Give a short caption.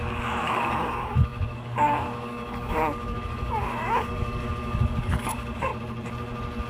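A young infant cooing and making short, soft vocal sounds, a few brief calls that bend up and down in pitch, with a breathy stretch between them. A steady low hum runs underneath.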